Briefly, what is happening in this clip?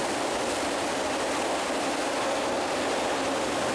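Steady rushing of creek water, an even unbroken noise.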